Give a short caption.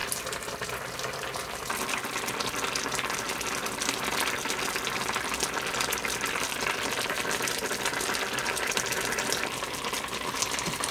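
Cooking sounds: a pot of broth simmering and bubbling with a steady hiss.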